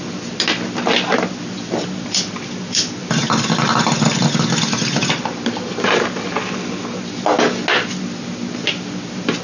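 Handling noise from a cardboard toy box with a clear plastic window being turned in the hands: scattered light taps and clicks, with a rustling scrape from about three to five seconds in.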